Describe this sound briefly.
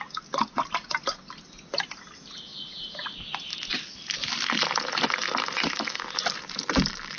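River water pouring and dripping into a container, with scattered clicks and knocks.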